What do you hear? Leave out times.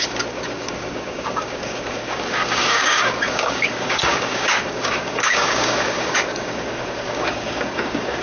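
Handling noises on an opened oscilloscope chassis.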